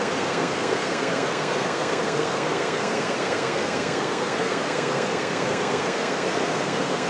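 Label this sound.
river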